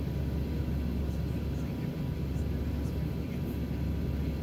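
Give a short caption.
Steady cabin noise inside a CRJ200 regional jet on its landing approach: a low roar of engines and airflow, with a few faint steady whining tones above it.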